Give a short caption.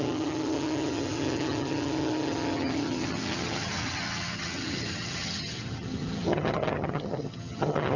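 Single-engine propeller plane's engine and propeller droning, with wind rushing over a wing-mounted camera, through landing and rollout on a grass airstrip.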